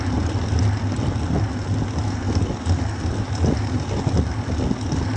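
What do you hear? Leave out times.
Wind buffeting the microphone of a camera on a moving road bicycle, a steady low rumble that gusts, over the hiss of tyres rolling on asphalt.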